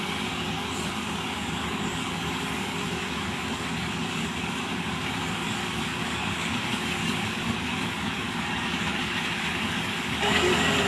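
Half-feed (head-feeding) paddy combine harvester running steadily while harvesting rice: a steady engine hum under machinery noise. About ten and a half seconds in, the sound jumps suddenly louder with a different, harsher machine running.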